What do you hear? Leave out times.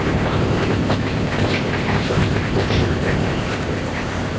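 Freight train boxcars rolling past: a continuous, even rumble of steel wheels on the rails.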